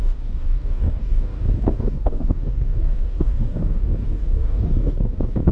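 Wind buffeting the microphone in an uneven, gusty way in a moving car, over a steady low road rumble.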